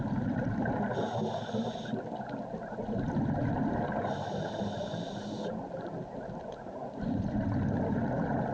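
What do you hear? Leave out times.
Scuba diver breathing through a regulator underwater, heard through the camera housing.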